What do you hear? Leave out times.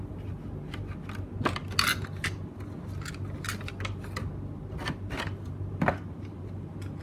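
Irregular light clicks and taps of small hard plastic parts being handled.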